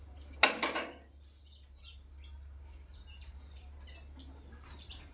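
Metal parts of a rice mill polisher being handled as its mesh screen is fitted and tightened: a loud metallic clatter about half a second in, then faint scattered clinks and ticks over a steady low hum.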